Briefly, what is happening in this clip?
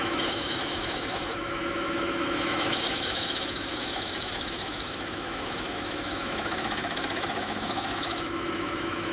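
Wood lathe running with a steady hum while a turning tool cuts a spinning yew blank, the cutting hiss swelling in several long stretches.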